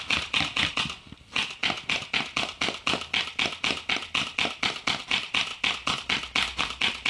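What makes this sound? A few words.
paintball marker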